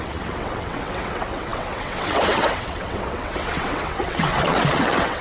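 Whoosh-like swells of noise, like wind or surf, over a steady low hum: two slow rises and falls, about two and four and a half seconds in.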